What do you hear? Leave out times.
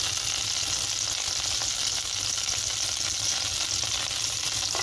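Hot oil sizzling and crackling in a non-stick frying pan.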